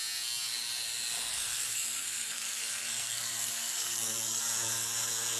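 Battery-powered handheld electric scissors running with a steady buzz as they cut through fiberglass mat.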